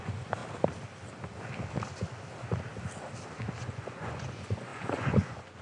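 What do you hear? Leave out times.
Footsteps of people walking over grass: an uneven run of soft steps with some rustling.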